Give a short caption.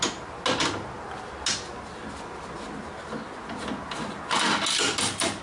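Screwdriver turning out the screws of a flat-screen TV's loudspeaker mount on the sheet-metal chassis, with scattered metallic clicks and clacks as the screws and the speaker are worked loose.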